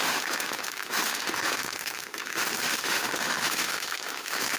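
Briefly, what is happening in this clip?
Plastic courier mailing bag crinkling and rustling as it is handled and turned over, a dense crackle with a few brief pauses.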